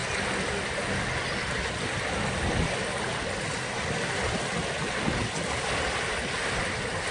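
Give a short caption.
Small choppy waves washing onto a sandy shore.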